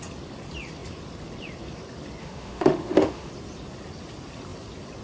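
Steady wind buffeting the microphone. Two short, loud bursts a third of a second apart come a little past halfway through.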